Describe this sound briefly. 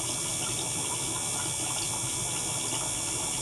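Steady sound of water running in a degassing and microbubble circulation system: a thin stream falls from a tube into a water-filled tank while the circulation pump runs, with steady high tones over it.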